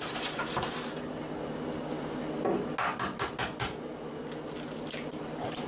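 Eggs being handled and cracked by hand over a glass mixing bowl of flour: a quick run of sharp clicks and taps about two and a half seconds in, then a few scattered taps as the egg is cracked.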